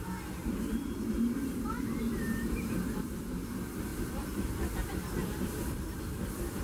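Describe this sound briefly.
Disneyland Railroad train behind steam locomotive Fred Gurley #3 running along the track, heard from aboard.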